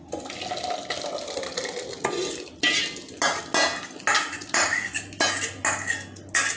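Thick green field bean (mochai) curry pouring from a steel pot into a serving pan, then sharp metal scrapes and knocks about twice a second as a ladle scrapes out the last of it.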